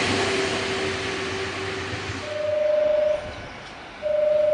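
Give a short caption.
Nankai Koya Line electric train going by at the station.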